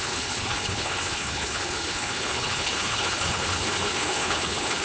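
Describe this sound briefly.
2001 Pontiac Aztek GT's 3.4-litre (3400) V6 idling steadily at its normal warm idle speed, below 1,000 rpm, while misfiring and shaking on its mounts. The owner hopes a spark plug wire is the cause.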